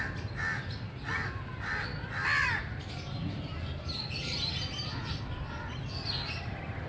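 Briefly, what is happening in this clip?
House crows cawing now and then.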